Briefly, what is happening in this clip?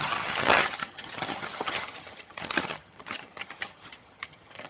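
Crinkly rustling with scattered clicks and light knocks as a person handles red plastic buckets.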